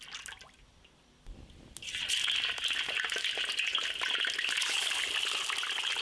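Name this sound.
frying oil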